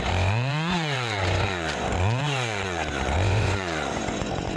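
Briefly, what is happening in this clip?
Chainsaw limbing a fallen spruce.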